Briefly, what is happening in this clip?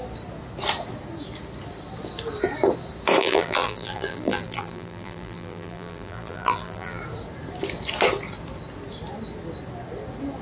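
A metal spoon clinks and scrapes against a ceramic bowl and clay pot as marinated chicken is spooned into the pot.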